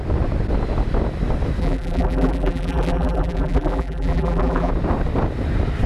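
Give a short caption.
Wind rushing over the microphone of a rider on a moving Kawasaki Z900 motorcycle, a loud steady rumble of air and road noise with the bike's inline-four engine running underneath. There are a few brief louder rushes of air along the way.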